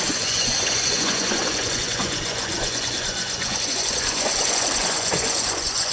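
Spinning reel whirring with a steady high whine as a kingfish pulls against the line, over the wash of the sea.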